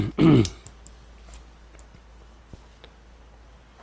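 Two short, loud vocal sounds from a man, each falling in pitch, half a second apart at the start, followed by a few faint clicks.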